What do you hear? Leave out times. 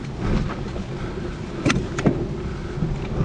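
Mountain bike ridden fast over a bumpy grassy forest singletrack: a steady rumble from the tyres and the frame, with wind buffeting the camera microphone. Frequent sharp knocks and rattles come as the bike hits bumps.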